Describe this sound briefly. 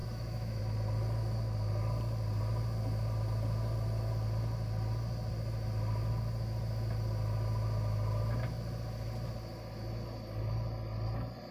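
Diesel engines of a JCB 3DX backhoe loader and a tractor running close by.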